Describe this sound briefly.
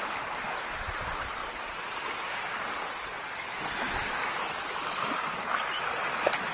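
Small waves washing on a sandy shore, a steady hiss.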